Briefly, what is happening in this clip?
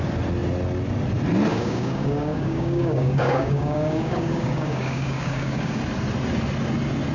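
Modified cars driving past with their engines running and revving. Several exhaust notes overlap.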